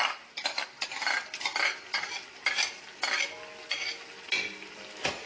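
Steel ladle scraping and clinking against a glass bowl and the rim of an aluminium pressure cooker as food is scooped into the pot, in an irregular run of sharp knocks and scrapes.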